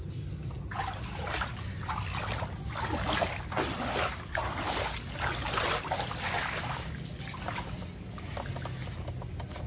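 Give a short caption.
Rustling and crackling handling noise from a handheld phone being moved about, over a low steady rumble.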